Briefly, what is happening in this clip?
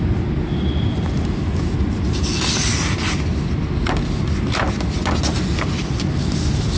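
Graphite pencil scratching on sketchbook paper in many short, irregular strokes, over a steady low rumble.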